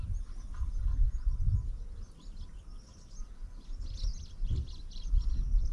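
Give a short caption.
Scattered bird chirps and calls throughout, over a low rumble with irregular dull knocks.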